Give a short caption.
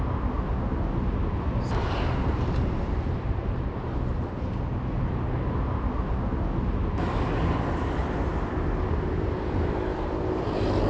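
Steady ride noise from a bicycle moving through city traffic: a low rumble of wind and road on the point-of-view camera's microphone, with cars running nearby.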